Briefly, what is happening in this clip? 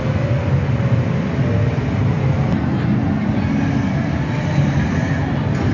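Steady low roar of heavy city traffic, with crowd chatter over it.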